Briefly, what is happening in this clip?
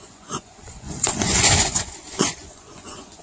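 Newborn Sphynx kittens suckling: faint, scattered wet clicks and snuffles.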